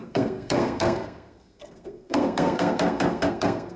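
Hammer blows on steel, each with a short metallic ring, knocking a steel patch plate into place in a hinge pocket before welding. Three spaced blows, then a quick run of about eight from about two seconds in.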